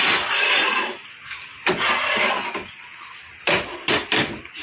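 Metal scraping and clinking as hand tools and aluminium door-frame pieces are handled on a workbench: a scrape lasting about a second at the start, another around two seconds in, then a few sharp knocks near the end.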